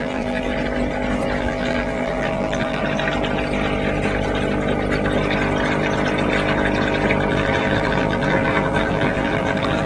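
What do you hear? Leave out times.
Aquarium filter running: water trickling and splashing steadily over a constant motor hum.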